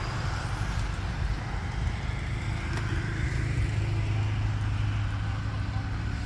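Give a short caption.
A road vehicle passing.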